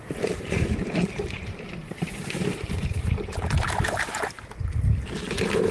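Hands digging through wet grass and mud in shallow paddy water: irregular rustling, squelching and small splashes as a crab is grabbed and pulled out.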